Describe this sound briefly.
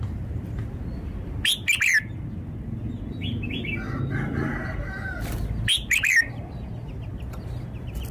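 Caged red-whiskered bulbul singing.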